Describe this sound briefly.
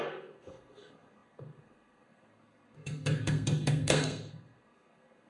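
Metal knocks on a steel bench vise with a pop rivet set in its jaws.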